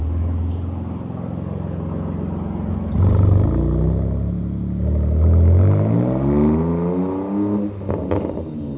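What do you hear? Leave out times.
BMW M4 G82's twin-turbo inline-six through an aftermarket axle-back exhaust with the stock resonators removed, valves open in Sport.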